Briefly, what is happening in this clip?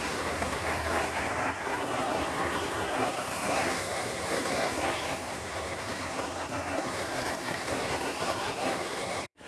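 Handheld butane cartridge torch hissing steadily as its flame heats the heat-shrink sleeves on the cable entry ports of a fibre-optic splice closure.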